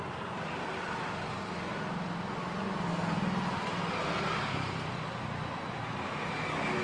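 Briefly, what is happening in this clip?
Road traffic: motor vehicles passing steadily.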